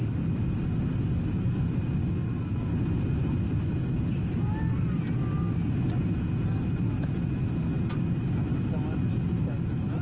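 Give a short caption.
Steady, loud cabin noise of a jet airliner climbing after take-off: a deep, even rumble of engines and airflow. Faint voices come through it.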